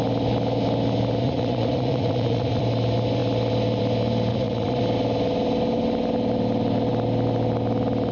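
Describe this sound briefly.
Slingsby T-67 Firefly's piston engine and propeller running steadily, loud as heard inside the cockpit.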